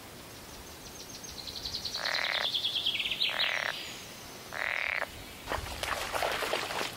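Frogs calling at a bog pond: a fast pulsed trill and three short rasping calls about a second apart. A run of crackling and rustling follows near the end.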